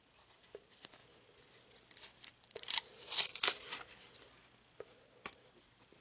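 Trading cards handled and shuffled in the hands: light ticks of card edges, with about a second and a half of cards sliding and flicking against one another near the middle.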